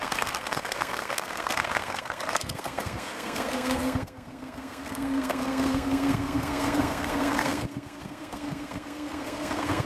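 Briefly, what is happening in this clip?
Wind buffeting and rattling rumble picked up by a handlebar-mounted camera on a moving bicycle.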